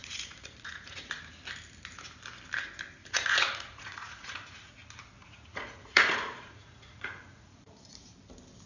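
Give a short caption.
Paper-foam puzzle pieces handled and slotted together: scattered short rustles, scrapes and clicks of the foam board.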